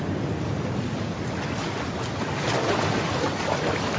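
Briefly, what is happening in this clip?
Ocean surf washing steadily.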